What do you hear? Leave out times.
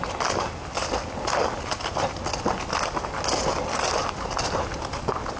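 Footsteps of a person walking at a steady pace on a dirt trail overgrown with leafy plants, with scuffs and rustling at each step.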